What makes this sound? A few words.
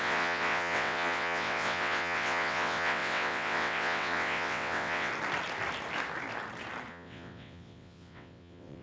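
applause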